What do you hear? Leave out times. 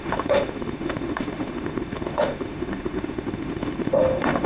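Sugar syrup bubbling at the boil in a pan, with a utensil or skewer clinking against the pan about a dozen times at irregular intervals, some in quick clusters.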